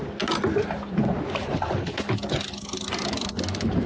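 Fishing reel being cranked, a mechanical ratcheting clicking, with several sharp knocks scattered through.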